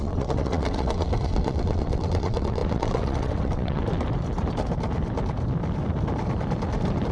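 Summer bobsled running fast down a stainless steel trough track: a loud, steady rumble with rapid rattling from the sled on the metal.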